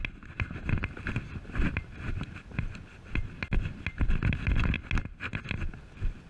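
Pony cantering on grass: a quick, uneven run of hoofbeat thuds with the tack rattling and clinking.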